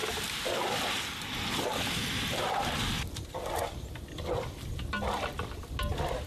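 Chicken mince sizzling in a large aluminium pot as it is stirred with a spatula, scraping strokes about once a second. The sizzle drops away about halfway through, leaving only occasional scrapes and clicks.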